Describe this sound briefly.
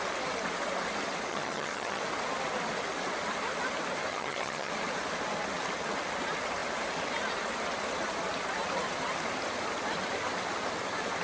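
Shallow river rushing over rocks in small rapids.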